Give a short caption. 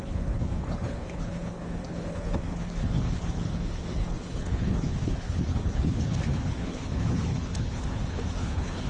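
Wind buffeting the microphone over water lapping at a kayak as it is paddled, with a distant motorboat engine giving a faint, steady hum.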